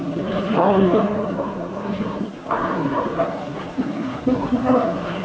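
Bowling alley noise: bowling balls rolling and pins crashing, in several noisy surges, the loudest about half a second in.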